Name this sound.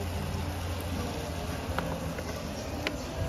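wok stir-frying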